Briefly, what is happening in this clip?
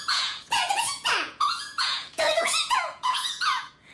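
Loud, rapid vocalising and screaming in short shouted syllables.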